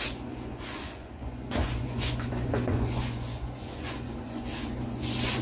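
Clothes rustling as they are pulled out of a laundry basket and sorted by hand, a series of short rustles with a couple of soft knocks, over a steady low hum.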